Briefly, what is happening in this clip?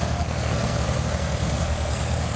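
Several antique farm tractors, among them a John Deere two-cylinder, driving past one after another with their engines running in a steady low rumble.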